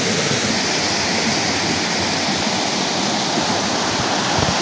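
Steady rush of storm runoff water flowing down a debris-strewn road: an even, unbroken noise.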